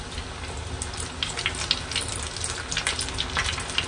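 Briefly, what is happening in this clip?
Hot cooking oil sizzling and bubbling as battered squid pieces for calamari are deep-fried in a small pot.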